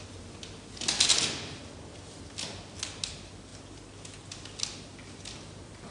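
Light clicks and knocks from a white PVC-pipe climbing frame as a baby monkey clambers over it, with a short rapid rattle about a second in and a few scattered taps after.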